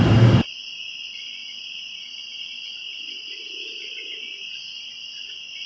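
Steady chorus of crickets, a continuous high-pitched trill in two bands, starting abruptly under half a second in.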